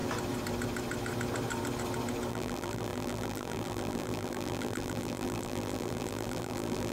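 Vintage 1960s NuTone exhaust fan running, its electric motor giving a steady hum. A run of quick light ticks comes about half a second in, with a stray click or two later.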